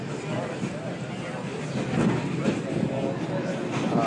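Inside an R-142 subway car running between stations: the steady rumble of the moving train, with passengers' voices faintly underneath. A single loud thump sounds just past halfway.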